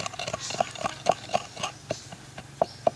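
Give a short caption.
Wooden pestle pounding a wet chilli and garlic mix in a clay mortar.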